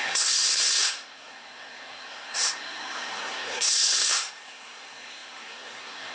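MIG welder laying short tack welds to stitch a rust-repair patch into a steel fender: two bursts of arc crackle, each under a second and about three and a half seconds apart, with a brief blip between them. Between the welds a quieter steady hum carries on. The short, spaced tacks keep the heat down on the thin panel.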